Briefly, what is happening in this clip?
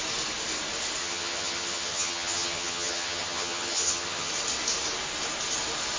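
Shower water running steadily, a continuous spray of water falling and splashing.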